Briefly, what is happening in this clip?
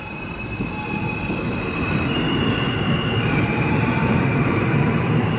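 New York City subway trains.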